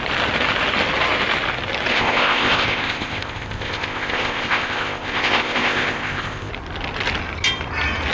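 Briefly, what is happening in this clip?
Compost pouring from a plastic sack into a terracotta pot, a gritty hiss with the sack's plastic crinkling.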